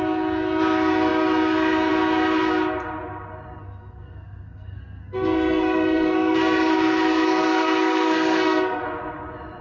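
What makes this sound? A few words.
train horn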